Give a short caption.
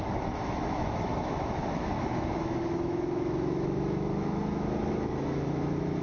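Steady rush of wind and tyre noise on a low exterior-mounted camera on a moving Corvette.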